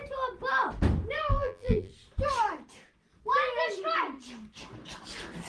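Children's high-pitched voices yelling and making wordless exclamations in play, with a few low thumps about a half to two seconds in.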